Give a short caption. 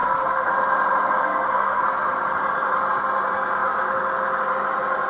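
The DCC sound decoder of a Heljan OO gauge North Eastern Railway electric autocar model plays its steady engine running sound with some rattle as the model runs.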